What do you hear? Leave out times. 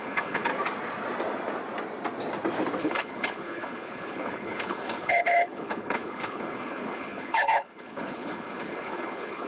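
Electric narrow-gauge tram running along the rails, with steady running noise and frequent clicks from the wheels on the track.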